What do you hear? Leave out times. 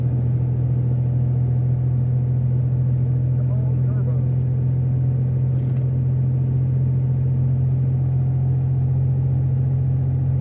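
Steady low drone of a semi truck's diesel engine and road noise, heard from inside the cab while cruising on the highway.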